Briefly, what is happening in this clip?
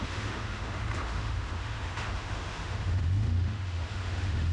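Toyota Land Cruiser 80-series engine rumbling at low speed as the truck crawls through a muddy, water-filled rut, with water sloshing around the tyres and wind on the microphone.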